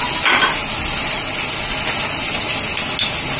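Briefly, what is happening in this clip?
Cornflour-coated potato tikkis frying in oil in a kadhai, a steady sizzle.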